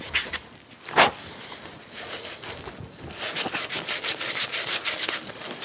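Emery cloth scraped back and forth over a copper pipe joint in fast short strokes, several a second, starting about halfway through: the copper being cleaned bright before tin soldering. A single sharp knock about half a second in.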